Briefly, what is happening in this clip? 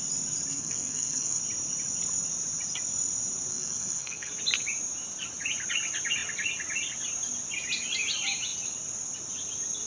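A steady, high-pitched drone of insects, faint overall.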